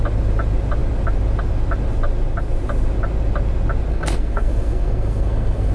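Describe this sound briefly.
Scania R410 truck's diesel engine running steadily at cruise with road rumble.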